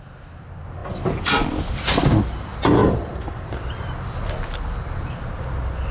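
A few short knocks and clunks, the loudest about two and a half seconds in, followed by a faint steady low hum.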